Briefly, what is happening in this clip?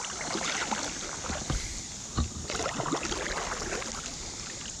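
Kayak paddle strokes: the blades dipping and splashing in the water one after another, with drips and water noise between, and a few sharp knocks standing out.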